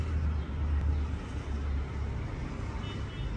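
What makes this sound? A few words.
background noise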